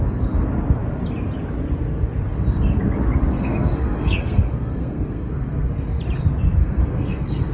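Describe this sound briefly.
Budgerigars chirping in short, scattered calls, over a steady low background rumble.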